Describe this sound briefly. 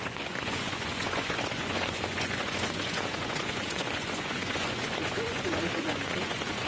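Steady rain falling, an even hiss with many small drop ticks.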